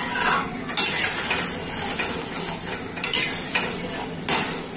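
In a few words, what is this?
stirring spatula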